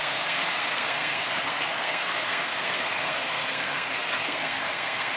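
Salty water boiling hard in a hot non-stick wok: a steady, even sizzling hiss of many small bursting bubbles as the water boils off.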